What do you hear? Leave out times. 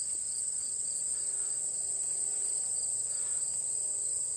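Steady, high-pitched chorus of trilling insects.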